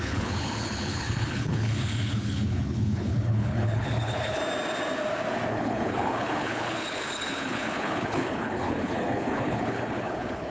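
Steady mechanical rumble and hiss of a theme-park ride, with faint high squeals like steel wheels on track. The low rumble drops away about halfway through.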